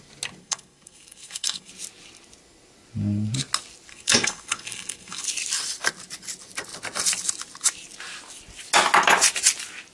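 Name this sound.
metal parts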